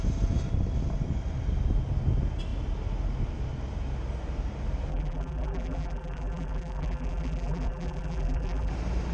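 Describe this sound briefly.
Jeep Wrangler Rubicon driving at low city speed: a steady low drone of engine and tyre noise, picked up by a microphone mounted on the outside of the open Jeep.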